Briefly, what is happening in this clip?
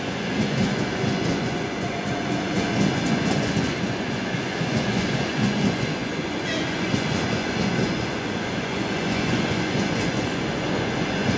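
EP2K electric locomotive and its passenger coaches passing, the wheels clattering steadily over the rails, with a couple of brief wheel squeals.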